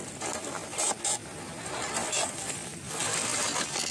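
Small RC truck's tyres crunching and clattering over loose gravel and stones as it drives downhill, with a faint whirr of its drivetrain and a few sharp clicks about a second in, at about two seconds and near the end.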